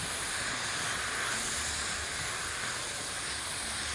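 Chopped peppers and tomatoes sizzling steadily in hot oil in a frying pan as a shakshuka base fries.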